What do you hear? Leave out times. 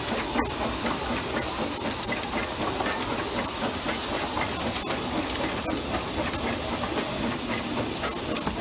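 Steady steam hiss and running noise from a narrow-gauge steam locomotive under way, heard close on its footplate.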